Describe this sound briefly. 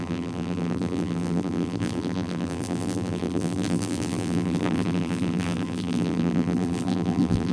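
Birds chirping in short, high calls over a steady low rumble.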